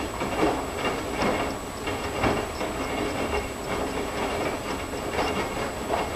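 Front-loading washing machine tumbling a wash: wet laundry sloshing and splashing through soapy water as the drum turns, in uneven swishes about twice a second.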